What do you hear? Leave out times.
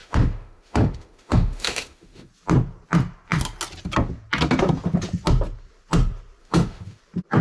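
Hatchet chopping into a log window sill.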